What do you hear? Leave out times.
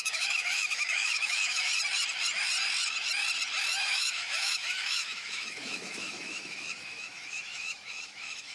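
A vast flock of red-billed quelea chattering: a dense, unbroken twittering of thousands of small birds at once.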